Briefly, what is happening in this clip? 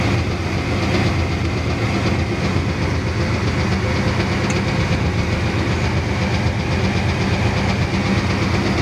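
Gasoline marine engine of a 1985 Olympic boat idling steadily.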